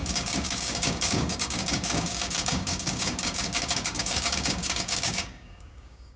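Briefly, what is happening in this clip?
Heat pump outdoor unit's contactor chattering: a rapid, dense clicking as it pulls in and drops out over and over.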